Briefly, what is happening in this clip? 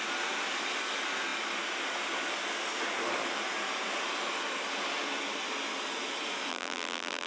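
Xiaomi Mi Robot Vacuum (first generation) running in its balanced suction mode: a steady suction-fan hiss, not very high-pitched, measuring about 68 dB at under a metre.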